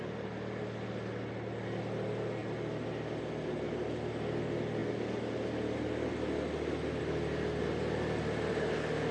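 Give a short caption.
A parked box delivery lorry running at a standstill.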